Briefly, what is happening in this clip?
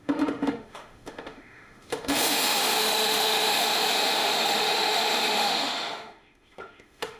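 Electric mixer grinder (mixie) with a steel jar grinding soaked rice into a coarse, puttu-style powder.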